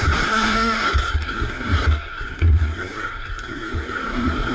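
Motocross bike engine revving up and down as it is ridden hard, its pitch rising, holding and dropping several times with throttle and gear changes, with wind buffeting the on-board microphone. A sharp thump about two and a half seconds in.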